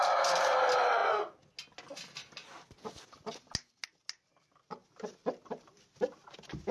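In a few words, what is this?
rooster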